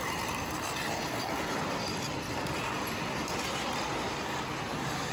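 Indoor ice rink ambience: a steady, even rumbling hiss with no distinct single event.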